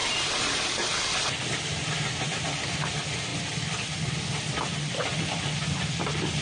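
Small fish frying in oil in a wok, a loud sizzle that cuts off abruptly under one and a half seconds in. Then a quieter hiss with a few clinks of a metal spoon against a steel bowl as steaming cooked food is stirred, several clinks in quick succession near the end.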